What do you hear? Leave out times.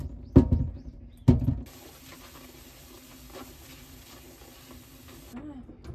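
A kitchen tap runs into a stainless-steel sink in two spells, with small rinsing clatters between them.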